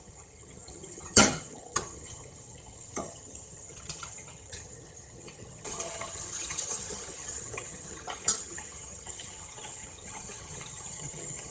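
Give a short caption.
Ragi burelu deep-frying in hot oil, a steady sizzle as they puff up in well-heated oil.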